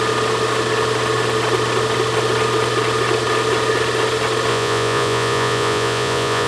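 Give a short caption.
A few light clicks and knocks as the workpiece is handled.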